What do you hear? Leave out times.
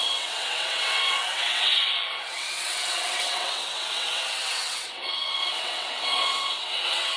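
Beier USM-RC-2 sound module in an RC-converted Bruder wheel loader playing a simulated engine sound through its small speaker, swelling and dropping as the loader drives.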